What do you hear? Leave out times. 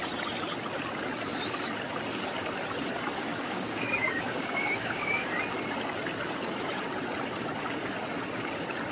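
River water running over rocks: a steady rushing and trickling.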